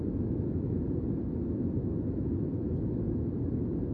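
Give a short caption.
Steady cabin noise of a jet airliner in cruise, heard from a window seat: the engines and the airflow over the fuselage make a deep, even rushing noise.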